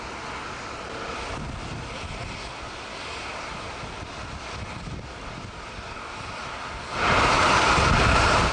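Jet aircraft engine noise on an airport apron, a steady rushing hum. About seven seconds in, a much louder rush of noise swells for about a second and a half, then drops back.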